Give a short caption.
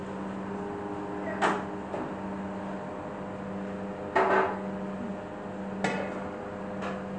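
Cooked rice scooped with a plastic bowl and tipped into a large cooking pot, the bowl knocking and clattering against the pot now and then, about half a dozen times. Under it runs a steady machine hum.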